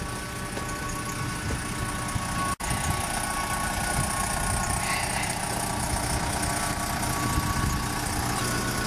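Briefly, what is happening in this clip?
Diesel engine idling steadily.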